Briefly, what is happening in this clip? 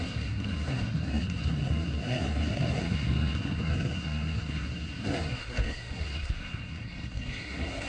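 2014 KTM 250 XC-W two-stroke dirt bike engine, revving up and dropping again and again as the rider accelerates and shifts. A heavy low rumble from the ride runs under it and is strongest in the later part.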